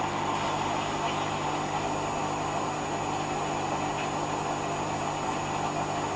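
Hoover Dynamic Next front-loading washing machine running a delicates wash: a steady low hum with an even hiss over it.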